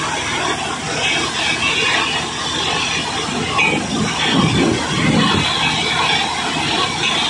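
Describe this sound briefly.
Borewell drilling rig running at the borehole.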